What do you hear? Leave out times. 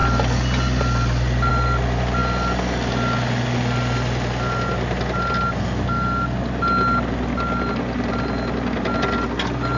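Komatsu PC35MR mini excavator's diesel engine running as the machine tracks about, its travel alarm beeping steadily and evenly. The engine grows louder at times under load.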